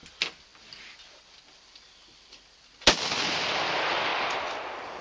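A single loud shotgun blast about three seconds in, fired at a duck over the water. A rushing noise follows it and fades away over about two seconds.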